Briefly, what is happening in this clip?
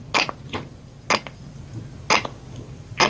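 Engine oil glugging out of an upturned plastic bottle into a small generator's oil filler, refilling the crankcase after an oil change.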